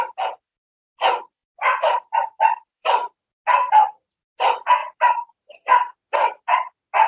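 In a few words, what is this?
dog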